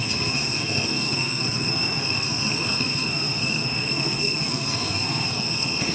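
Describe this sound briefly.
Steady, high-pitched insect chorus holding one unbroken tone.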